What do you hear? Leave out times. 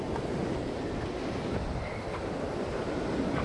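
Ocean surf breaking and washing against a rock ledge, a steady loud rush of water, with wind buffeting the microphone.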